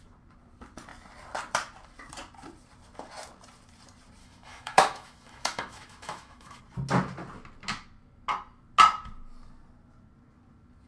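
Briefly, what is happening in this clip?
A trading-card box and its packs being opened and handled: scattered taps, clicks and crinkles of cardboard and plastic wrapping, with quiet stretches between.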